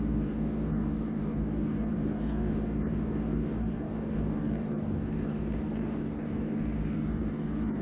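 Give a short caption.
GV-E400 series diesel-electric railcar running at a steady speed: its diesel generator engine drones at a constant pitch over the rumble of the running gear.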